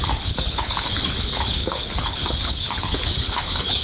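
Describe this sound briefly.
Hooves of a pair of large carriage horses clip-clopping in a steady run of strikes as a horse-drawn carriage passes.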